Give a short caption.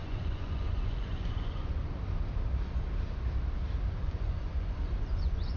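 A steady low rumble throughout.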